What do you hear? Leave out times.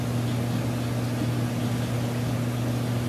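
Steady electrical hum of aquarium equipment: two low tones held without change over an even hiss.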